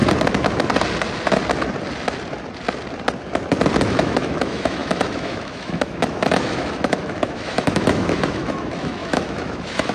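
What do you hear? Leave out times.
Fireworks going off: dense, rapid crackling and popping.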